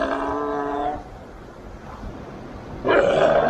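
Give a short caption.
A seal calling.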